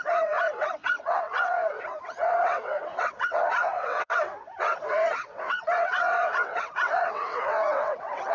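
A team of Alaskan husky sled dogs barking and yelping all at once without let-up, harnessed at the start line: the eager pre-start clamour of dogs keen to run.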